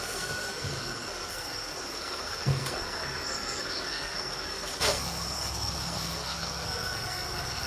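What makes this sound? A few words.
insect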